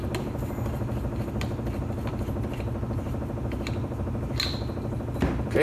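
Steady low hum with faint ticking as a tripod gimbal head's tension knob and its long screw are unscrewed by hand, then a couple of sharper clicks near the end as the knob comes free.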